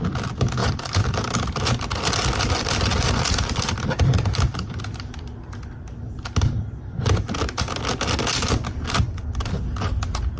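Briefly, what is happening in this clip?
Megaminx puzzle being turned rapidly by hand: quick plastic clicks and clacks of its faces rotating, in irregular runs with brief pauses.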